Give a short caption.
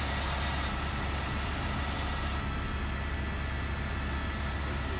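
Helicopter in flight, heard from inside the cabin: a loud, steady low drone of rotor and engine with faint steady high tones above it.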